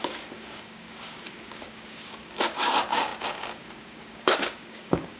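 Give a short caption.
Cardboard mailer box being handled while its paper seal is cut with scissors.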